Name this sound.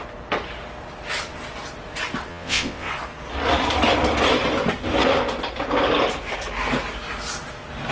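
car interior trim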